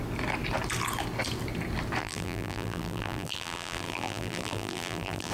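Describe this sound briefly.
Close-miked eating sounds from a seafood boil: quiet chewing and biting, with scattered soft clicks and a few sharper cracks.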